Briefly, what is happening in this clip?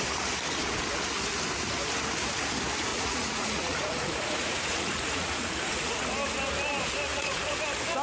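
Water polo players swimming, a steady wash of splashing water.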